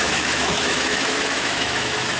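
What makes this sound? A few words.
heavy vehicle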